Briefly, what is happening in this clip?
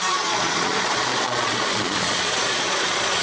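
Angle grinder cutting metal, a loud, harsh whine.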